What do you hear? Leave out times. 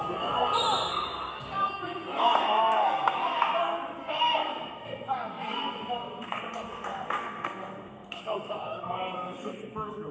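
A basketball bouncing on a hardwood gym floor, with indistinct voices of spectators and players calling and talking throughout, echoing in a large gym.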